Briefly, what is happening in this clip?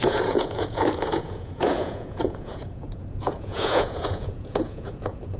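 A utility knife cutting through the adhesive that holds a Tesla Model X HEPA cabin filter in its plastic housing, to loosen the filter. Irregular scraping and crackling from the blade, the filter media and the plastic frame as the housing is handled, with scattered sharp clicks.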